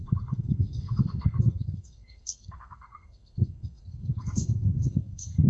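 Twigs crackling and rustling as a spotted dove shifts on its nest over its chicks, pausing briefly in the middle. Small birds chirp and give short pulsing trills in the background.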